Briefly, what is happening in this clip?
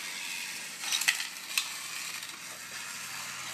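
Battery-powered TOMY Thomas & Friends Big Loader toy train running on its plastic track: a steady high whir of the small motor and gears, with scattered sharp clicks and clacks.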